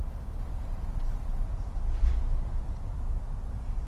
23:14 Berlin, Neukölln
(remote microphone: Primo EM272/ IQAudio/ RasPi Zero/ 3G modem)
Deutschland, 18 July 2020